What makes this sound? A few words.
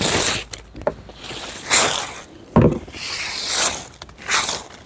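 hand brush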